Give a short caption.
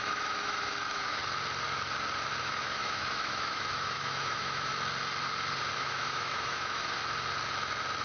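Homemade mini belt sander driven by a 24 V DC 775 motor, running steadily with a whir and the hiss of the abrasive belt as the edge of an acrylic sheet is sanded.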